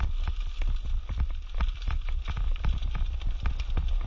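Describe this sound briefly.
Mountain bike riding down a dusty dirt trail, heard from a camera on the rider: steady wind rumble on the microphone, tyres crunching over dirt and loose rock, and many short rattles and knocks as the bike goes over bumps.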